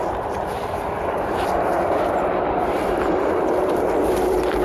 Devonshire Beach Road, Slave Lake - coyotes yipping
An ambulance drove by on the highway below causing the coyotes and coyote pups to start yipping.